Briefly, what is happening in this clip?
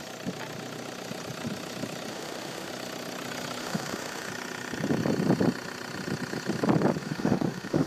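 Opel Y20DTH 2.0-litre four-cylinder turbodiesel running steadily at idle.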